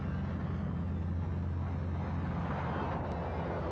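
Aircraft engines droning steadily at a low pitch.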